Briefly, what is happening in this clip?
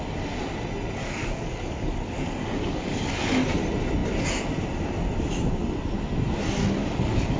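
Wagons of a pulp freight train rolling past close by: a steady heavy rumble of steel wheels on rail.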